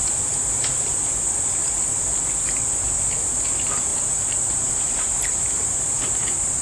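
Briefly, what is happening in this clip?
A steady, high-pitched insect drone from outside, with a few faint small clicks.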